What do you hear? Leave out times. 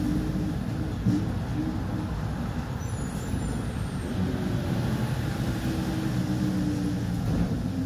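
Inside a moving city bus: its engine hum and road rumble, the engine pitch slowly rising and falling several times as the bus speeds up and slows down.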